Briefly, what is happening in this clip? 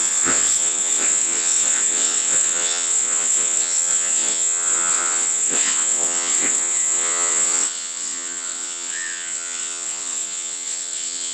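Steady high-pitched trill of insects in tropical forest.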